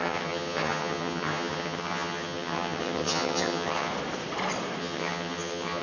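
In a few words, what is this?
horse hooves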